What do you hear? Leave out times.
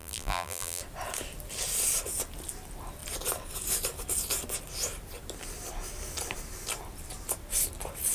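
Close-miked chewing of spicy noodles and chicken: many short, wet mouth clicks and smacks.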